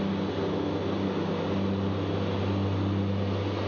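Steady mechanical drone at an even pitch, unchanging throughout.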